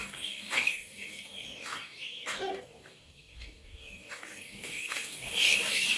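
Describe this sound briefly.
A flock of native country chickens (nattukoli) clucking and peeping in rapid high chirps throughout.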